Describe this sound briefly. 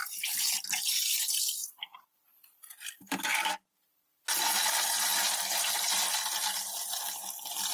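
Hard plastic coffee-machine parts clatter as they are set down in a plastic tub, a dozen or so sharp knocks.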